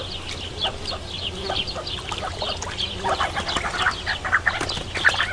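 Sandgrouse calling at a waterhole: a run of many short chirping calls that grow louder and lower-pitched in the second half.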